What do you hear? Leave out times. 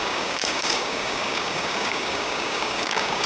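Twigs and branches of a flamboyant tree snapping and rustling as they are pulled by hand: scattered sharp snaps.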